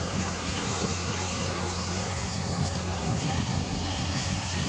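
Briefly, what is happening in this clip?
Harvest machinery's engine running steadily: a constant low drone under an even mechanical noise, with no change in speed.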